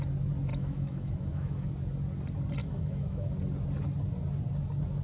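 A steady low motor hum, with a few faint clicks.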